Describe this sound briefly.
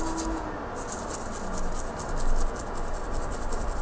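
Cleaning wipe scrubbed back and forth over a freshly reballed Samsung Exynos 8890 chip to clean off flux, in several runs of quick scratchy rubbing strokes.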